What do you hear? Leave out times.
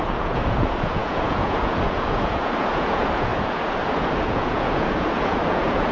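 Sea swell washing and breaking over a rock ledge just below, a steady surging rush that swells and eases, with a low rumble of wind on the microphone.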